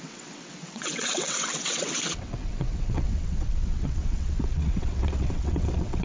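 Water splashing for about a second as a small trout is scooped into a landing net at the lake's edge. About two seconds in, a loud low buffeting rumble with soft thumps starts abruptly on the camera microphone and stays as the loudest sound.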